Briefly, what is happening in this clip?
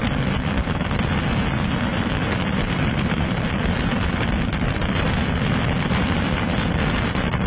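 Aerial fireworks shells bursting in a dense, continuous barrage, the crackle and booms running together into a steady roar.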